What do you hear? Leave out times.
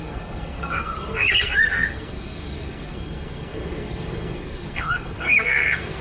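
Cockatiel singing.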